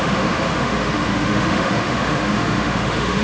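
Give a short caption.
JCB backhoe loader's diesel engine running steadily under load as the machine works through mud, a continuous low drone with no breaks.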